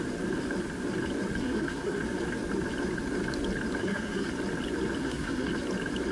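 Water gurgling and sloshing along the hull of a pedal boat under way, with a faint steady whine from its chain-and-shaft propeller drive.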